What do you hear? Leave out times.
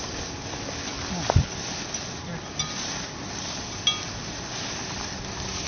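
Footsteps swishing through tall grass, with a few sharp clicks and knocks scattered through.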